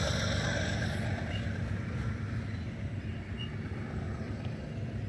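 Double-stack container well cars of a freight train rolling past on the rails with a steady low rumble. The diesel engine sound of the lead GE locomotives fades over the first second or two as they pull away.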